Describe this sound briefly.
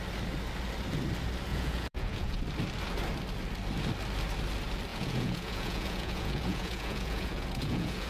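Heavy monsoon-style downpour.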